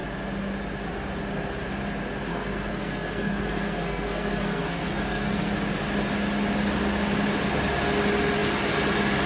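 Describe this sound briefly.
Class 180 Adelante diesel multiple unit pulling away and passing close by, its underfloor diesel engines working under power.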